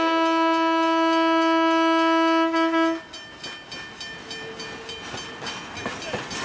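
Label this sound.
steam locomotive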